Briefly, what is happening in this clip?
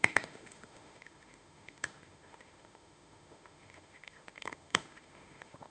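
A cat eating dry kibble: irregular crunching and chewing, with a few crunches much louder than the rest.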